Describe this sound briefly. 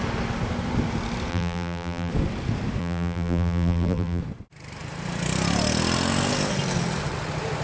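Road traffic: engines of a truck, buses and motorcycles with a steady low engine drone.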